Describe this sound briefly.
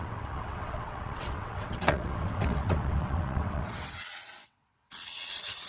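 Steady outdoor rumble with a few light knocks while the old sliding window is lifted out of the frame.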